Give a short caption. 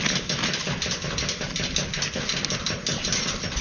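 Domestic tom turkeys strutting over dry leaf litter.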